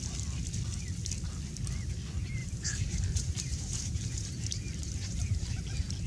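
Dry reeds crackling lightly as a cast net and landed tilapia are handled on them, over a steady low rumble. A few short, faint chirps come in near the middle.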